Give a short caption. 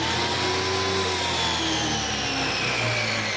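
Corded electric circular saw started and running free.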